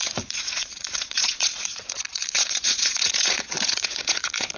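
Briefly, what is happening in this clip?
A Topps Allen & Ginter baseball card pack wrapper being torn open by hand.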